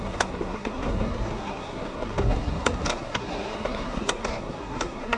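Mountain bike rolling over a rough grassy trail: a steady low rumble of tyres and grass, broken by irregular sharp clicks and rattles from the bike jolting over bumps.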